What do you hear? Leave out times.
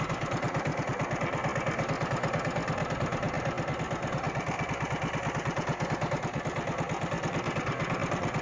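Small fishing boat's engine running steadily under way while trolling, a rapid even throb.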